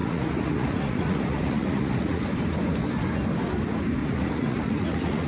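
Steady low rumble inside a moving KRL electric commuter train carriage: wheels running on the rails and the car's running noise at speed, even throughout.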